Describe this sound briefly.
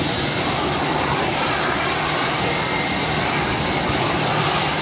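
Airbus A321's twin jet engines at taxi power as the airliner rolls past: a steady rushing hiss with a faint low hum beneath it.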